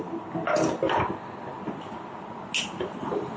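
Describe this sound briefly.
Plastic plug-in circuit breakers clicking and knocking against a metal breaker panel as one is pressed onto the bus bar: about five sharp clicks, spread unevenly.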